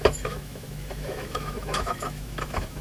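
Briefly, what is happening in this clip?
Metal clicks, knocks and light scraping as a coax plug is handled and screwed onto an SWR meter's socket, over a steady low hum.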